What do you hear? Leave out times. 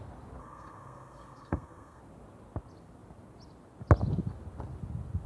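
A football being struck and bouncing on artificial turf: a few separate sharp thuds.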